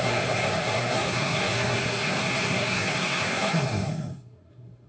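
Countertop blender running on a milk and gelatin mixture, steady and very noisy, then switched off about four seconds in and winding down.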